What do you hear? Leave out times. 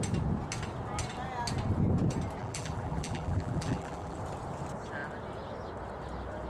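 Hoofbeats of a horse trotting on arena sand.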